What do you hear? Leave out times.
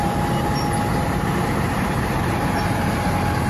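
Road milling machine at work, its diesel engine and cutting drum making a loud, steady mechanical din.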